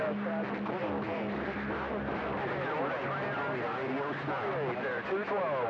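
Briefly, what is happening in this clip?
A distant station's voice coming in over a CB radio receiver, speech through the set's speaker as a strong incoming signal.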